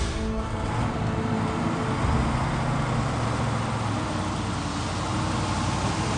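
KAMAZ dump truck's V8 diesel engine running as the truck moves slowly along, loaded with rebar, getting a little louder as it comes closer. A brief hiss right at the start.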